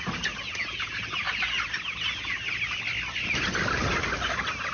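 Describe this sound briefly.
A large flock of young chickens peeping and cheeping together in a dense, continuous chorus.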